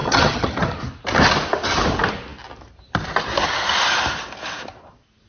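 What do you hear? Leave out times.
A paper takeout bag rustling as clear plastic takeout containers are lifted out and set down on a table, with crinkling plastic and sharp knocks, in several short stretches broken by brief silences.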